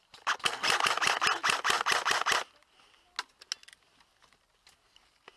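Electric airsoft rifle (Classic Army UMP 45 replica) firing a full-auto burst of about two seconds, at roughly eight shots a second. A couple of sharp clicks follow.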